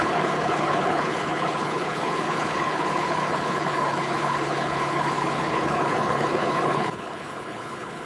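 A vehicle engine running steadily at low speed, with road noise. It drops suddenly to a quieter hum about seven seconds in.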